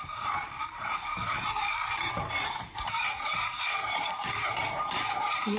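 A metal spoon stirring a thick coffee-and-water mixture in a metal saucepan, with irregular clinks and scrapes against the sides of the pan.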